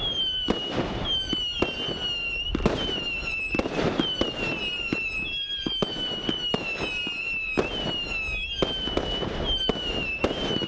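Fireworks Crazy FC2253GB Category 3 combination Roman candle firing a rapid string of sharp shots, most trailed by a high, wavering whistle. A dense burst of crackling comes near the end.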